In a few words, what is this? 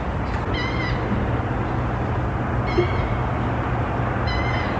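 squeak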